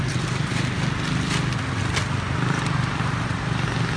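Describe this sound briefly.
Plastic snack-bag packaging crinkling and rustling, with scattered sharp crackles, as the bags are handled and fastened around a man's chest. A steady low rumble of road traffic runs underneath.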